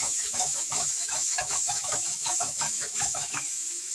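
Sliced Polish sausage sizzling in a wok over a gas burner, with irregular knocks and scrapes as the wok is shaken on the stove grate. The knocking stops about three and a half seconds in, leaving the sizzle.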